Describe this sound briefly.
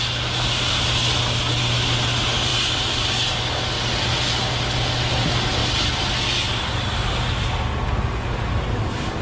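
Steady low mechanical hum under a hiss.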